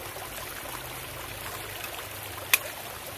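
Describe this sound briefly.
Sections of a take-apart kayak paddle being handled and fitted together.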